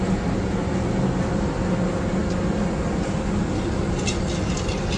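Steady low hum of indoor machinery and air handling, with a few faint short high clinks or chimes near the end.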